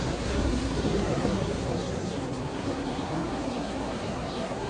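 Waves washing on a shore: a steady rush of surf and wind noise that swells about a second in and then eases. A few faint, short high chirps come near the end.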